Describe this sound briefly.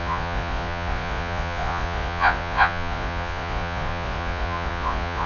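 Turkey calling: about nine short, sharp notes scattered irregularly.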